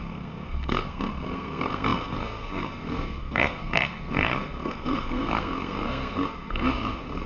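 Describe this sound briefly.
Dirt bike engine revving up and down while riding, heard from a helmet-mounted camera, with frequent knocks and clatter from the bike over rough ground.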